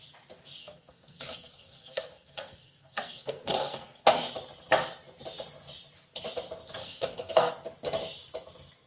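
A metal spoon scraping and clinking against a metal kadai in irregular strokes, stirring vermicelli as it is roasted in a little ghee.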